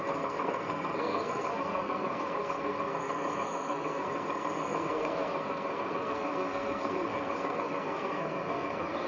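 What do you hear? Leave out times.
Cabin sound of a 2002 Blue Bird CS transit bus with a Cummins ISC inline-six diesel and Allison B400R automatic transmission running.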